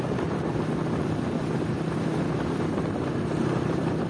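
Motorcycle engine running steadily as the bike rides along, heard from the rider's seat with road and wind noise mixed in.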